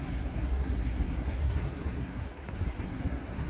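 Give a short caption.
Wind buffeting the microphone in uneven low gusts over steady background street traffic.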